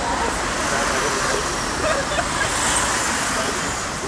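Steady street traffic noise from cars moving along a city street, with faint voices in the background.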